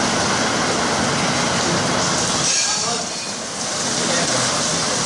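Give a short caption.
Heavy rain pouring down in a steady, loud hiss, with people talking in the background.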